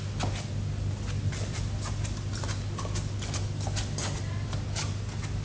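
Footsteps on a hard floor, walking away, about two a second, over a steady low hum; a louder thump near the end.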